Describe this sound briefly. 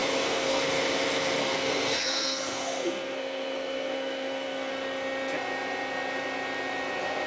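Mazak QT18N CNC lathe: the spindle spins the chuck with a steady whine.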